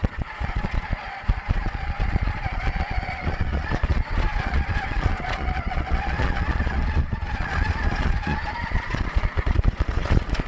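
Electric motor and gear whine of an Axial Deadbolt 1/10 scale RC crawler, picked up by its onboard camera, a steady whine that drifts gently up and down with throttle. Dense rattling and crunching from the chassis and tyres runs under it as it crawls over dirt and wood chips.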